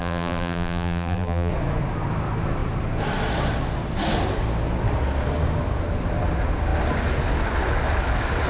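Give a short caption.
Wind rushing over the microphone and road noise of a road bike rolling through city streets.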